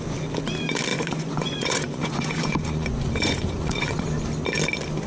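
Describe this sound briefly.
Sauced chicken wings being tossed in a glass mixing bowl, tumbling and knocking against the glass in irregular clatters.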